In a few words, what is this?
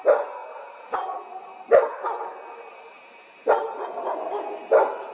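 dog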